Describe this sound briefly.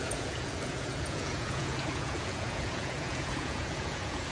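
Creek in flood, its fast muddy water giving a steady rush.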